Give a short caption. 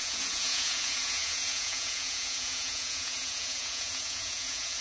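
Hot cooking oil sizzling steadily in a frying pan.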